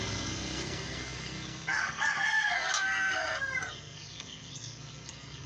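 A rooster crowing once, a single drawn-out call of about two seconds starting about one and a half seconds in, over a steady low rumble.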